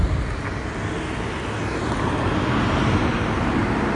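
Steady low outdoor rumble with wind buffeting the microphone, a brief bump just after the start, and a broader rushing noise that swells through the second half.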